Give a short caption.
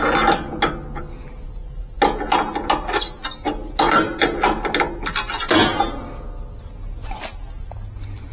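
A band sawmill's blade and band wheel being worked by hand during a blade change.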